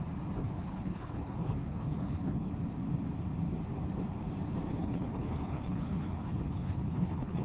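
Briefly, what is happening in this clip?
Pullman passenger carriages rolling slowly past at close range: a steady rumble of wheels on rail, with an occasional faint click.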